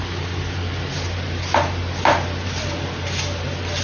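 Two sharp knocks of a kitchen utensil on hard kitchenware, about half a second apart, over a steady low hum.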